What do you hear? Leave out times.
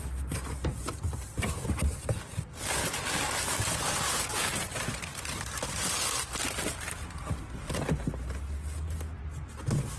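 Cardboard shipping box being handled and opened by hand: packing tape peeled and torn off, cardboard flaps pulled open and rustling, with scattered knocks and scrapes of the box.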